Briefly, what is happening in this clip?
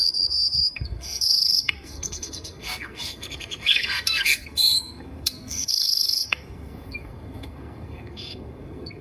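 Caged cucak songbirds singing.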